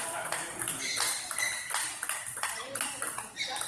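Table tennis ball in a rally, struck by paddles and bouncing on the table: a quick run of sharp clicks, about three or four a second.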